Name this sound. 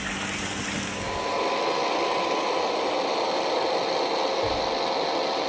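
bubble machine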